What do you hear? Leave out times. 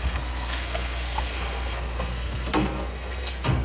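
Steady low rumble with a few short sharp knocks as the aluminium boat is handled.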